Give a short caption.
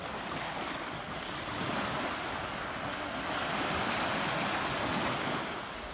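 Ocean waves breaking and washing on the shore.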